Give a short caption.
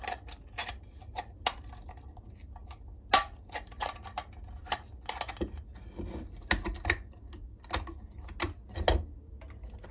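Irregular small clicks and clinks of metal and glass as a glass globe is fitted into a tin oil lantern and its wire guard is worked with pliers.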